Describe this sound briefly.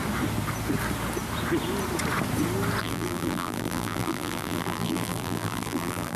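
Hoofbeats of a dressage horse trotting on sand arena footing: a run of short, soft knocks.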